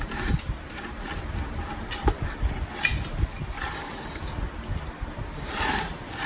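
Small die-cast toy car pushed by hand across a wooden board: its wheels roll and scrape on the wood in short runs, with irregular light clicks and knocks.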